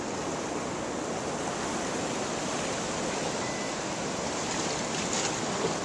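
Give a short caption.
River water rushing over rocks in rapids, a steady, even rushing.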